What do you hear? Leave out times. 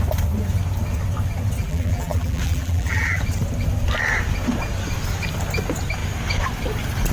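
Water splashing and sloshing around a fish caught in a gill net as it is handled and worked free by hand in shallow water, with scattered small knocks.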